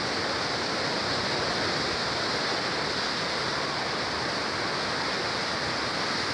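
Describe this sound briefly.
Muddy floodwater of the Saptakoshi (Koshi) River rushing through the Koshi Barrage, a loud, steady torrent.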